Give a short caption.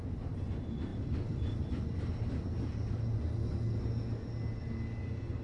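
Double-stack intermodal freight train rolling past: a steady rumble of steel wheels on the rails.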